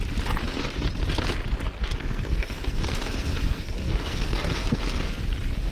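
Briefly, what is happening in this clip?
Mountain bike rolling fast down a dirt trail: tyre rumble and steady rattling and knocking from the bike over bumps, with wind rushing over the microphone.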